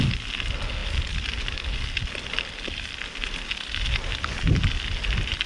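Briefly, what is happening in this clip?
Mountain bike being ridden, heard from the bike-mounted camera: a steady crackling noise of tyres and wind, with irregular low thuds from bumps in the trail.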